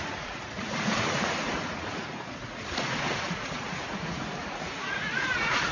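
Small sea waves washing against a rocky shore, the noise swelling and easing every couple of seconds.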